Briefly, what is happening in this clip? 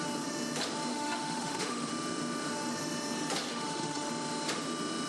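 48-ton hydraulic forging press running, squeezing a hot stainless steel bar.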